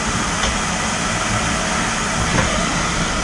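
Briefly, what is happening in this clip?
Nakamura-Tome TW-20 CNC twin-spindle lathe running: a steady machine hum and low rumble with a thin steady high tone.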